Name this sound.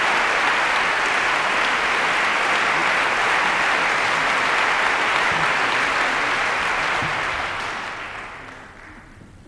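audience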